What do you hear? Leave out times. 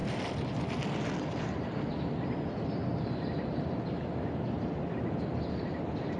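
Steady city background hum of distant traffic.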